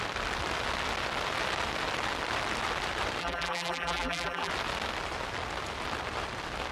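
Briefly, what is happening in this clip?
Rain falling steadily on an umbrella overhead.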